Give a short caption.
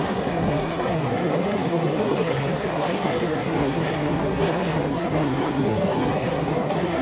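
Long freight trains passing through a station at speed: a continuous rumble of wheels on rail.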